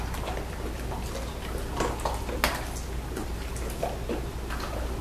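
A dog crunching dry kibble: irregular sharp crunches and clicks, a few seconds apart, over a low steady hum.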